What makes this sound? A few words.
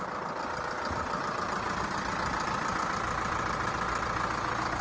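tractor engine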